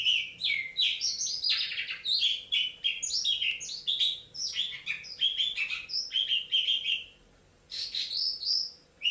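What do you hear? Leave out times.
Asian pied starling (jalak suren) singing: fast, varied chattering and whistled notes in short bursts with brief pauses between them, over a faint steady hum.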